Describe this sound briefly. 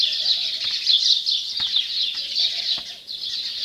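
Morning chorus of many small birds chirping and twittering together in a constant high-pitched chatter.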